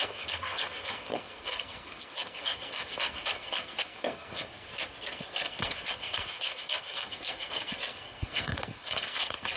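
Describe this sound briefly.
Chef's knife chopping shredded raw potato on a wooden cutting board.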